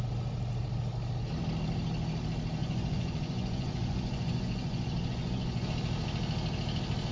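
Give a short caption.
Steady drone of a truck engine and road noise heard inside the cab while cruising on the highway.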